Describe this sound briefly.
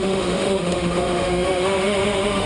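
Shifter kart's 125 cc two-stroke engine running at racing speed. Its note rises under acceleration and drops repeatedly through corners and gear changes, with a steady rushing hiss over it.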